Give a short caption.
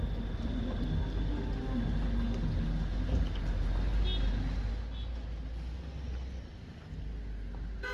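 Cars passing slowly along a wet, potholed gravel road, engines running and tyres on the muddy surface.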